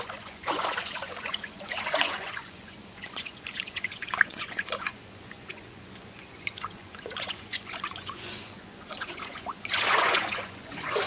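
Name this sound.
wading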